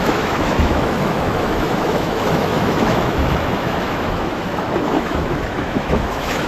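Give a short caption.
Rushing whitewater of a high-water river rapid around a solo canoe as it runs through, with wind buffeting the microphone and a few sharp knocks.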